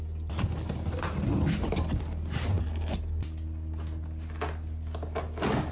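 A cardboard box being slit open along its taped seam with a knife and its flaps pulled apart: a string of short scrapes, rustles and knocks of cardboard, the loudest about five and a half seconds in, over a steady low hum.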